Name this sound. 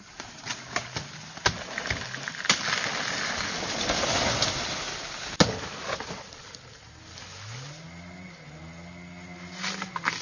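chopping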